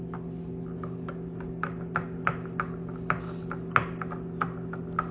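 Metal spoon clinking against a ceramic bowl while stirring melted white chocolate, in light taps a few times a second that grow regular about one and a half seconds in. A steady low hum lies underneath.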